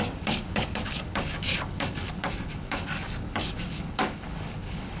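Chalk writing on a blackboard: a quick, irregular run of sharp taps and short scratches as words are written, with one louder tap about four seconds in.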